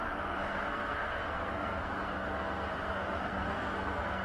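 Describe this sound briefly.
Two diesel locomotives working in tandem, their engines humming steadily as they haul a freight train of flat wagons, with the rumble of wheels on rail. The sound grows steadily louder as the train approaches.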